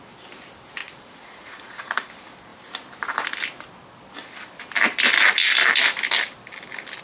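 A ferret scrabbling about inside a fabric slipper, its claws scratching and rustling against the lining in short spells, loudest for a second or so just past the middle.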